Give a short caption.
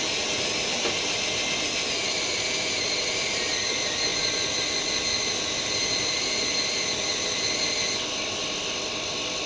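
Z scale model steam locomotive running on a roller test stand: a high-pitched whine from its tiny electric motor and gears over the rollers' whirr.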